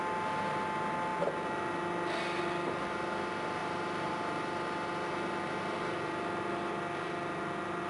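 Hydraulic pump of a CLR 800 CNC tube bender running steadily, a hum made of several steady tones. Its pitch shifts about one and two seconds in as the machine's bend head moves, with a short click near the first shift.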